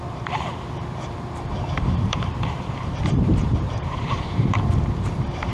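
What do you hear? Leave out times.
Fishing rod and reel handled during a lure retrieve.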